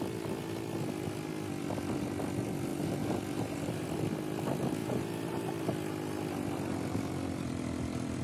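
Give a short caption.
Motorboat engine running on the river, a steady mechanical drone with water and wind noise.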